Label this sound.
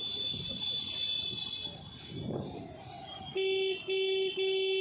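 vehicle horn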